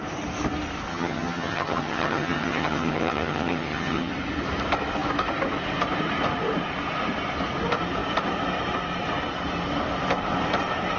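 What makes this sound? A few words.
steam train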